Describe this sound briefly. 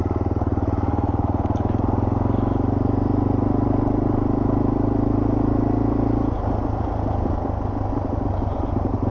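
Yamaha TW200's single-cylinder engine running steadily while the bike is ridden along a dirt trail.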